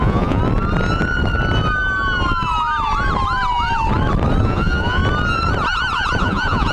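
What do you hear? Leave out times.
Ambulance and fire engine sirens passing close by. Slow wails alternate with a rapid yelping warble.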